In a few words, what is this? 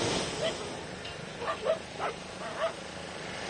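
dog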